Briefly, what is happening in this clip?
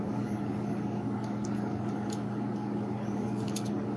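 A steady low hum.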